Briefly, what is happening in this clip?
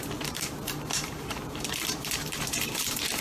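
Clear plastic treat bag crinkling as it is worked down tightly over a bottle by hand.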